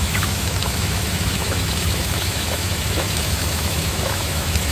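Steady sizzle of food cooking on a mukata grill pan over a charcoal stove, with a few faint clicks.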